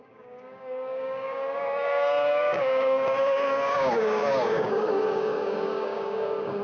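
Racing sidecar outfits passing at full throttle. The engine note rises as one approaches, drops sharply in pitch as it passes close by about three and a half seconds in, then fades.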